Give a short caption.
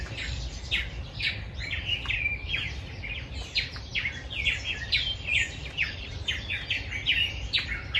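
Dawn chorus: many birds chirping and calling over one another in a dense, continuous stream of short high chirps.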